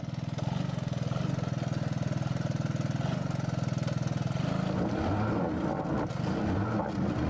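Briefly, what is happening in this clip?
Air-cooled single-cylinder engine of an old three-wheeler ATV running.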